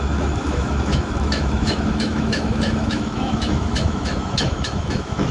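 Diesel engines of a Caterpillar tracked excavator and a small crawler dozer running with a steady low drone, joined from about a second in by a quick run of sharp metallic clanks.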